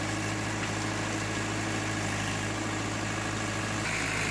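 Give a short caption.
Diesel engine of a JCB 3DX backhoe loader running steadily while it digs and loads.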